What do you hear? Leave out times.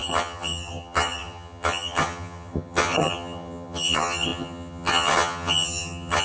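Backyard fireworks going off again and again.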